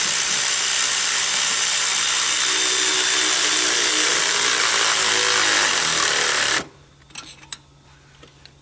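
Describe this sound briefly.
Light clicks and knocks of parts and tools being handled under the hood.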